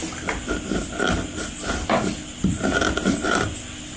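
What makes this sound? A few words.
chalk powder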